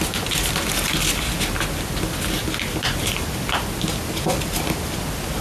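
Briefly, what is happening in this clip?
A square of origami paper rustling faintly as fingers fold it and press the creases flat, with scattered light clicks and taps at irregular moments.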